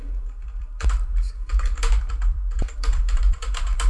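Typing on a computer keyboard: a run of quick, irregular key clicks starting about a second in, entering an email address.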